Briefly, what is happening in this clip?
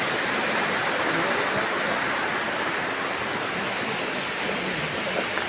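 Water running down a waterfall of many thin streams over moss-covered rock terraces.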